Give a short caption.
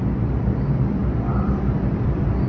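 An R142 subway train standing at the station platform.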